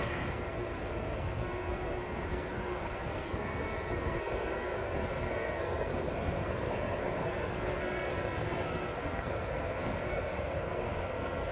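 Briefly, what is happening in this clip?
Steady jet airliner noise, a dense rush with a faint steady whine.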